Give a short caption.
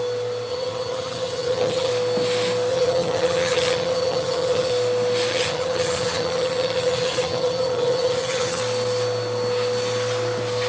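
Bissell vacuum cleaner running with a steady whine, sucking debris off a bare vinyl floor through its hose, with frequent crunching crackles and rattles as grit is pulled in.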